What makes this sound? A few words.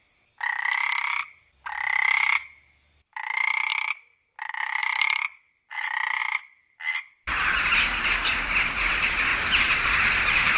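animal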